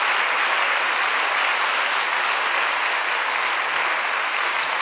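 Audience applauding steadily at the end of a speech.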